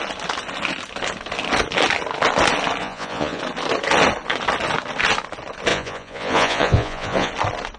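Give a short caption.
Plastic crinkling and rustling as 5 kg plastic bags of boilies and an ice pack are pushed and packed down into an insulated cool bag. It comes in irregular bursts with a few sharper cracks.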